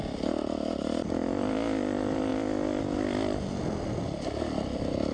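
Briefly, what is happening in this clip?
Dirt bike engine heard from on the bike itself, running under throttle over rough ground.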